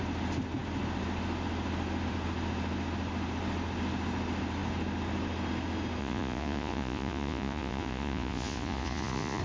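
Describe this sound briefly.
Fuso self-loader truck's diesel engine running steadily close by, a deep, constant hum.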